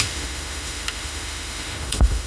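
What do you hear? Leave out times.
Irregular sharp plastic clicks and light knocks as connectors and clips are worked loose from a Renault Sandero's steering-column switch assembly.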